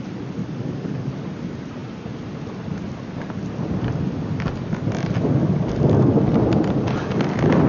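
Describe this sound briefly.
Steady rain with two long rolls of thunder.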